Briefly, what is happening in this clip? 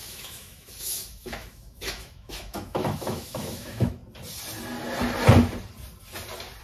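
Household objects being picked up, moved and set down while a desk and shelf are cleared and wiped: irregular knocks and clunks.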